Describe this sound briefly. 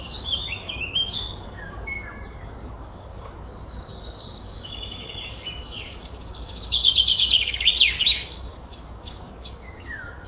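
Wild songbirds singing.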